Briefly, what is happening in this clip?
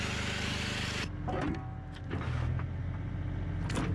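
Honda portable generator started and running steadily.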